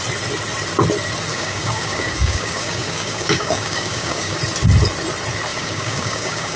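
Saucepan of beef in water at a rolling boil, bubbling faintly and steadily, with a few light knocks as wooden chopsticks poke and turn the meat against the pan.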